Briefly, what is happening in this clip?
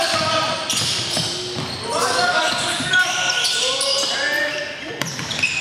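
Basketball game sounds in an echoing gym: a basketball bouncing on the hardwood floor again and again, amid players' voices calling out.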